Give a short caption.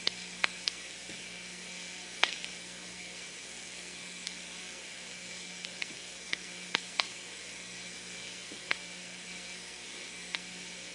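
Steady electrical hum, low with a thin whine above it, broken by scattered sharp clicks and pops at irregular intervals.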